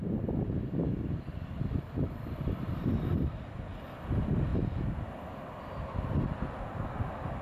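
BNSF autorack freight cars rolling past with a steady rumble, mixed with irregular gusts of wind buffeting the microphone.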